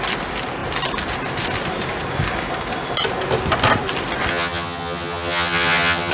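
Scissors snipping through a plastic courier mailer, then the scissors set down on the desk and the plastic bag crinkling as it is pulled open, loudest near the end.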